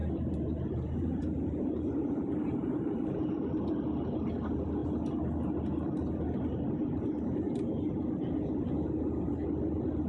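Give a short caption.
Steady engine and airflow noise inside a jet airliner's cabin in flight, heard from a window seat over the wing, with a low hum under it.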